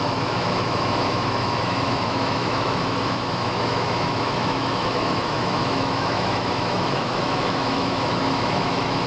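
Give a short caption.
Lodge & Shipley 21" x 80" heavy-duty engine lathe running under power, its 20 HP motor and geared headstock giving a steady drone with a high gear whine.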